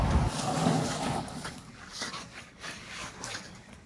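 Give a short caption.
A vehicle engine idling steadily, with a few light knocks as an aluminium loading ramp is handled.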